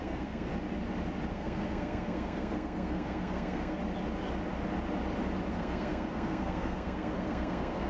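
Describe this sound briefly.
Steady low drone of a car ferry's engines under a broad rush of air on the open deck.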